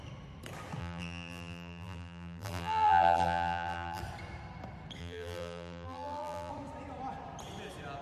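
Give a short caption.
Badminton rally.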